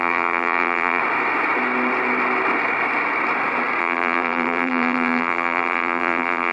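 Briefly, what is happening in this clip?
The Russian 'buzzer' shortwave station on 4625 kHz (UVB-76) received in upper sideband on an Icom IC-R8500.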